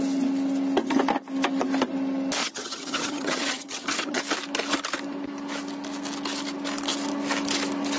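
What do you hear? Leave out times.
Frozen-food packaging and plastic freezer drawers being handled: dense crinkling, rustling and clicking of plastic bags and wrappers, with a steady low hum underneath. The texture shifts abruptly a few times.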